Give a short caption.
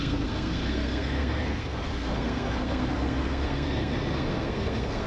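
Honda CBR250R's single-cylinder engine running on the move in traffic.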